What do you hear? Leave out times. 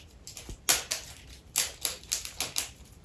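Small plastic toy egg being handled and worked open.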